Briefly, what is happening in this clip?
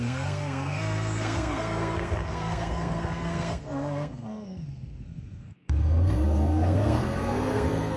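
A Nissan Patrol's engine revs hard as the 4x4 climbs a sand dune, its pitch rising and falling with the throttle.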